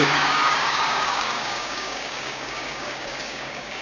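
Audience applause that starts loud as the speaker breaks off and dies away gradually.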